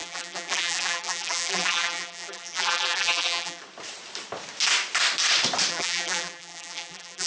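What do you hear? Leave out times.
A cardboard shipping carton being opened by hand and rummaged through: crinkling and rustling of packing material with many sharp clicks and knocks.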